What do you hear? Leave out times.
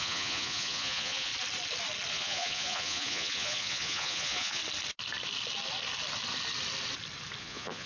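Whole climbing perch frying in hot oil in a black frying pan: a steady, loud sizzle, with a few sharp clicks here and there.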